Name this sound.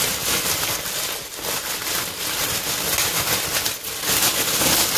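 plastic bag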